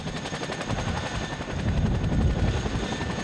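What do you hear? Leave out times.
Two CH-47 Chinook tandem-rotor helicopters, one turning its rotors on the ground and one hovering close by.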